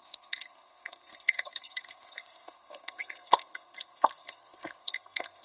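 Water dripping from a drink bottle's nozzle into an open cell of a wet-cell battery as the low cell is topped up: a scatter of small irregular drips, with a couple of sharper drips about three and a half and four seconds in.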